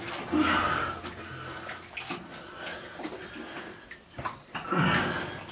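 Water sloshing and splashing around a person floating in a drysuit in a flooded mine tunnel, in uneven swells as he moves.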